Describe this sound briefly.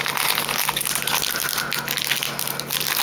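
Foil wrapper of a Pokémon trading card booster pack crinkling and crackling continuously as hands work it open.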